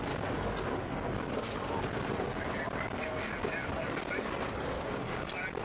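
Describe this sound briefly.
Steady noise inside the cabin of a Hagglund tracked all-terrain vehicle: the running vehicle's engine and running gear, with a few short knocks and rattles and passengers' chatter mixed in.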